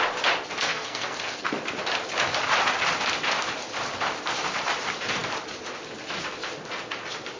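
A litter of five-week-old Gordon Setter puppies scrambling and wrestling: a dense, irregular run of paws and claws scuffing and scratching on a paper-covered floor, with toys dragged and tugged among them.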